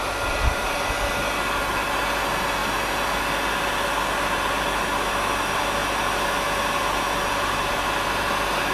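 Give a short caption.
Electric hot air gun running steadily, a rush of blown air with a faint steady whine, aimed at a lead-acid battery's plastic case to warm it before hot-gluing a repair.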